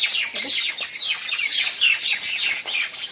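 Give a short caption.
Many small birds chirping over each other in a busy, continuous morning chorus of rapid high chirps.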